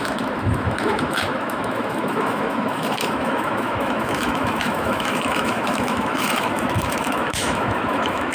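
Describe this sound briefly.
Foil wrapper of a chocolate egg crinkling and crackling as it is peeled off by hand, with scattered small clicks and snaps of the plastic, over a steady background noise.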